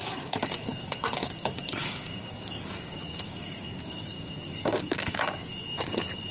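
Light clicks and clinks of small hard objects being handled: a sharp one about a second in and a quick cluster of clicks around five seconds in.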